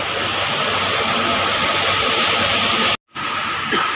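Steady, even background noise of a large, crowded indoor stadium hall, with no distinct events. It cuts out abruptly for a split second a little after three seconds in.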